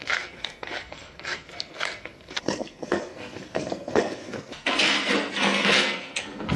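Cut potatoes being seasoned and tossed with metal tongs in a stainless steel mixing bowl: a run of clicks, taps and scrapes, then a longer rustling clatter about four and a half seconds in.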